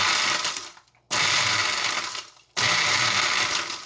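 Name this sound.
blender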